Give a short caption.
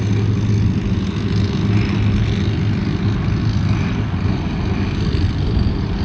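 Steady mechanical motor hum with propeller-like tones.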